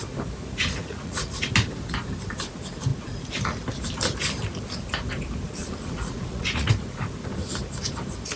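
A cat eating anchovies from a bowl: faint, irregular crunches and clicks of chewing.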